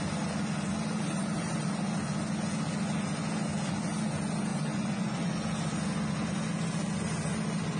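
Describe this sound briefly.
Peanut shelling machine running steadily while it hulls peanuts: a constant motor drone with an even, gritty noise of the pods passing through.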